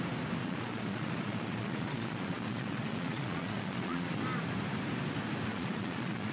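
Steady, even rushing of flowing water, with a brief faint call about three and a half seconds in.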